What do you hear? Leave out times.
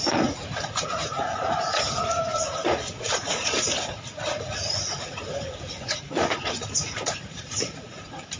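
A knife chopping fish on a wooden log chopping block.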